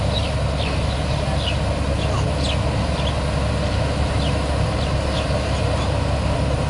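A combine harvester runs steadily with its unloading auger engaged, pouring grain into a lorry. Short high chirps from birds sound over the steady machine noise.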